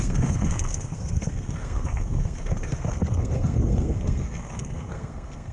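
Downhill mountain bike rolling over a dirt trail: wind on the helmet camera's microphone mixed with the rumble and rattle of the tyres and bike over rough ground, easing somewhat near the end.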